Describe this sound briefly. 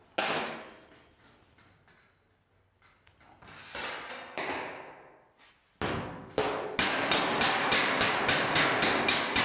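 A few scraping sweeps across a steel car bonnet.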